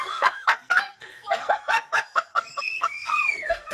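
A woman laughing in surprise, short high-pitched laughs in quick succession, with a longer high cry about three seconds in.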